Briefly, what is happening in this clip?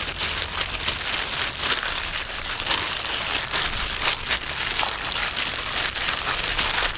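A plastic bag worn as a glove crinkling and rustling continuously as a hand rubs chili marinade into raw whole chickens, with many small crackles throughout.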